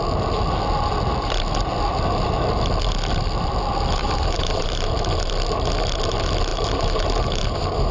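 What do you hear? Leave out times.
Bicycle riding over paved streets, heard from a GoPro mounted on the bike: steady wind rumble on the microphone and tyre noise on the asphalt.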